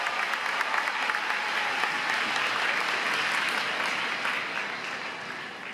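Audience applauding, a dense patter of many hands clapping that dies away over the last couple of seconds.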